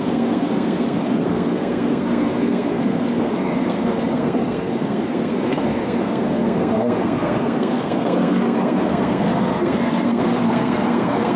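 Steady hum and rumble of a busy Shinkansen station platform, with a train standing alongside and passengers moving about. A couple of sharp knocks come a little past halfway.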